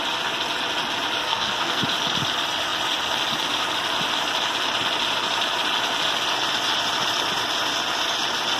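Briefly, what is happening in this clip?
Vegetables and pork belly frying in a wok: a steady sizzling hiss.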